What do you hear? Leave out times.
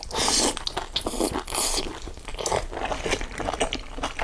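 Close-up chewing and crunching of pan-fried stuffed buns with crisp browned skins: bite after bite, dense irregular crackles and mouth sounds.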